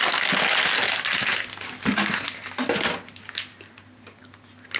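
Sealed plastic toy packets crinkling and rustling as a hand rummages through them in a box. The crinkling is densest over the first two seconds, then thins to a few light clicks and rustles.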